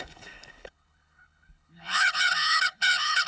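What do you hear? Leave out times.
Goose call blown in the blind, sounding Canada goose clucks and honks.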